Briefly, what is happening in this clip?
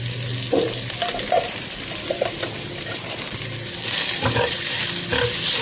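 Sliced chillies, torch ginger flower and spice paste sizzling in a non-stick frying pan, with a silicone spatula scraping and tapping against the pan as it is stirred.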